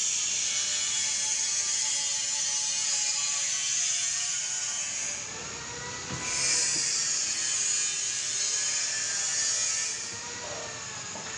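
A high-pitched whirring machine, like an electric motor running at speed, runs loud and steady. It dips briefly about five seconds in, comes back, and drops lower about ten seconds in.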